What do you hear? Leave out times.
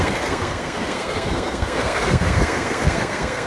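Mediterranean surf washing and foaming over rocks at the foot of a cliff, a steady wash of water. Wind buffets the microphone now and then.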